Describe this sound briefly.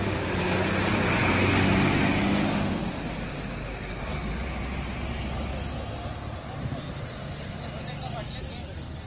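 Passing road traffic.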